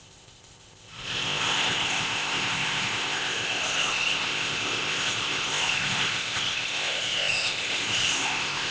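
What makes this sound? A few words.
angle grinder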